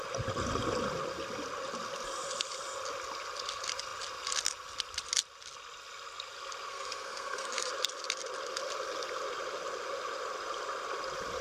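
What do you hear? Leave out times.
Scuba diver breathing through a regulator underwater.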